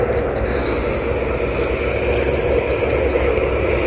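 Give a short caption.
Steady low hum of distant road traffic.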